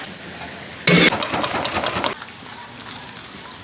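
A short, loud noisy burst about a second in, followed by a few clicks. Then, about halfway through, a steady high-pitched insect drone, typical of crickets, takes over.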